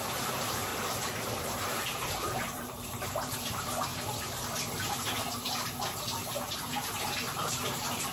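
Shower running behind a closed curtain: a steady spray of water with small irregular splashes.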